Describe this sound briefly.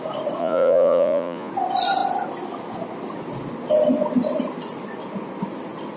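Chalk on a blackboard: faint, scattered scratches and taps as a ring structure and letters are drawn.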